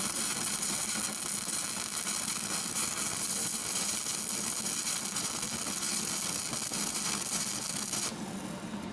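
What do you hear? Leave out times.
Electric arc welding on a steel caster bracket: a few short crackles as the arc is struck and breaks off.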